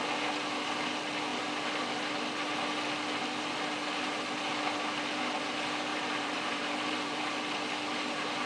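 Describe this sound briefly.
Samsung WF8804RPA front-loading washing machine in its service cycle giving a steady hum.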